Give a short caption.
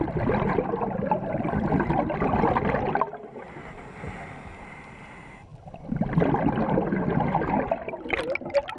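Scuba diver breathing through a regulator underwater.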